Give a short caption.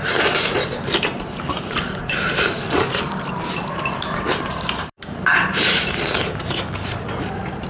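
Close eating sounds: mutton chops in gravy pulled apart by hand and chewed, in small, irregular wet noises.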